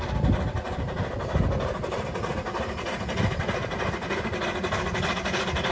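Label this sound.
steam locomotive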